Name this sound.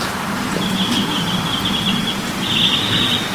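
bird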